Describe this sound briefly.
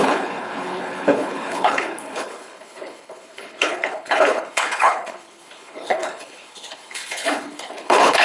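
Irregular clicks, knocks and clatter of multimeter test leads, probe clips and battery cables being handled and fitted around a mower battery.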